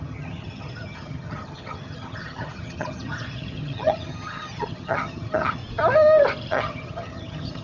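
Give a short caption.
A dog barking a few short times.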